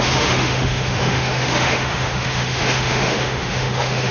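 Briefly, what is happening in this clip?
Water rushing and splashing along the bow of a sailboat under way at about six knots.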